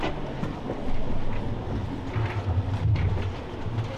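Audience murmuring and shifting in a full auditorium before the show, with a low rumble that swells in the second half and scattered small knocks and rustles.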